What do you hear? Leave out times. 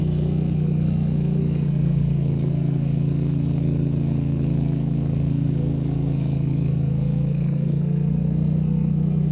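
Polaris Sportsman 850 H.O. ATV's twin-cylinder engine running steadily while the quad wades through a shallow river.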